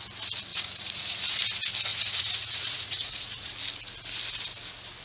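A steady high chorus of night insects, a thin pulsing trill, with a few faint ticks.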